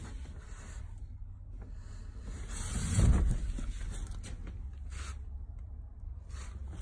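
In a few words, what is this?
handling noise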